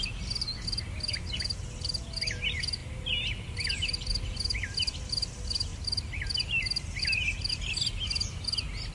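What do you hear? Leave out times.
Insects chirping in a fast, even pulse, with birds calling in short chirps and whistles over it, and a low rumble underneath.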